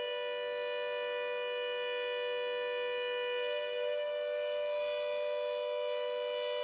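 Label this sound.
siren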